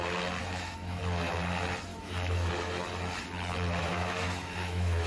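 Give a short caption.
XLPower Protos 480 electric RC helicopter in flight, its rotor blades beating and its motor whining, swelling and fading as it manoeuvres.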